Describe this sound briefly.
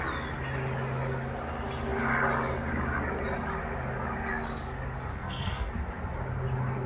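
Small helicopter flying past, a steady low drone from its rotor and engine.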